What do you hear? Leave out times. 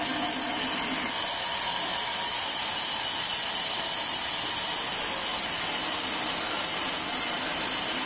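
Sawmill band saw running and ripping a timber plank lengthwise: a loud, steady mechanical noise with a constant high hiss. A lower hum drops out and returns several times as the cut goes on.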